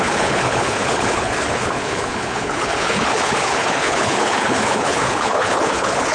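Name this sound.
ocean waves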